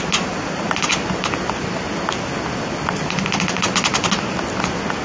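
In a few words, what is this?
clicking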